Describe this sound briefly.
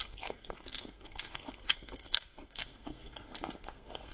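Close-miked mukbang eating sounds: shellfish shells cracked and peeled by hand, with biting, crunching and chewing in a dense run of irregular clicks and crackles.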